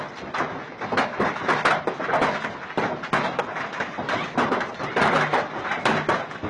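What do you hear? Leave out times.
Hailstones pelting down with torrential rain: a dense, continuous clatter of many small impacts.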